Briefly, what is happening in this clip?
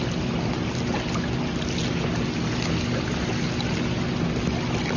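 Swimming-pool water trickling and splashing around a wading golden retriever, with a steady low hum underneath.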